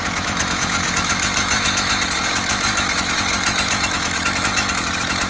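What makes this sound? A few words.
ice auger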